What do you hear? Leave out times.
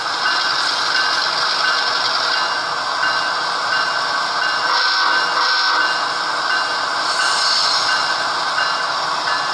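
HO scale Athearn Genesis GE ES44DC model locomotives running on track: a steady mechanical whir of motors, gears and wheels, with the DCC sound decoder's diesel engine sound from small onboard speakers.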